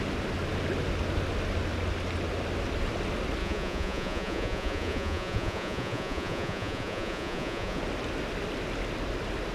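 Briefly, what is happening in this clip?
Creek water running steadily over rocks and riffles in a shallow creek.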